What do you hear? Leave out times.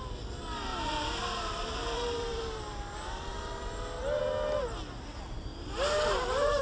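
Quadcopter motors and propellers buzzing, the pitch gliding up and down as the throttle changes.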